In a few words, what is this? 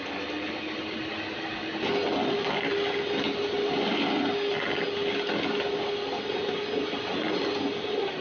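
hand mixer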